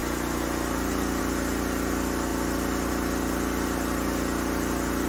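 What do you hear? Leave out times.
Generac LP5500 propane generator's engine running steadily under about a 4 kW load. Its output reads about 118 volts at 58 hertz, a little below its proper speed.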